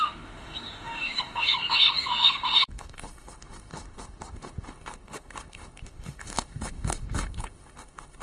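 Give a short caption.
A steady rushing noise with a few short, sharp high squeaks.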